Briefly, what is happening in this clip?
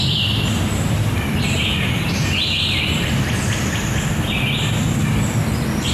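Several wild songbirds singing and calling in short, repeated phrases.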